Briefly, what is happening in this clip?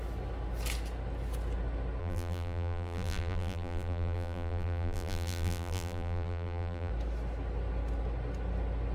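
Scattered small clicks and scrapes of hand soldering work on a circuit board, over a steady low hum.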